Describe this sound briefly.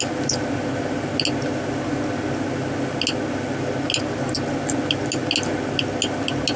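Computer mouse clicking: about two dozen short, sharp clicks at irregular intervals, some in quick pairs, over a faint steady background hum.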